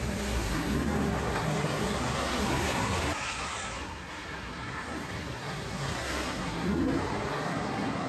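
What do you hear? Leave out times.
Ram heavy-duty pickup truck engines revving up and down in repeated surges while the trucks plough through mud puddles, with water and mud splashing against the bodywork.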